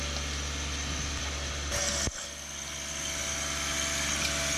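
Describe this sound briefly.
John Deere compact tractor's engine running at a steady speed while it moves a stripped car shell.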